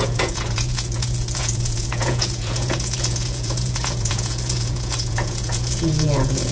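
Pancake batter frying in hot oil in a nonstick pan: steady sizzling with many irregular crackles and pops.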